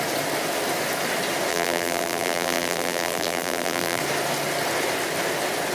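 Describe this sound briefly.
Steady rain falling, an even, unbroken hiss of many drops with no thunder or breaks.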